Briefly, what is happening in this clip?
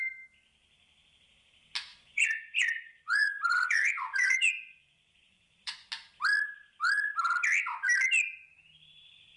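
White-rumped shama (murai batu) singing.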